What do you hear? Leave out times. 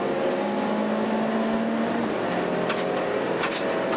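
Suzuki Swift Sport's four-cylinder engine running at speed, heard inside the stripped, roll-caged cabin over steady wind and road hiss.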